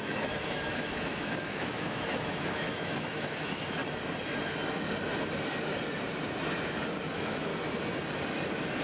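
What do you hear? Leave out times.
Freight cars of a CN train rolling past at about 22 mph: a steady rumble of steel wheels on rail with clicking over the rail joints. A faint high-pitched wheel squeal runs through it.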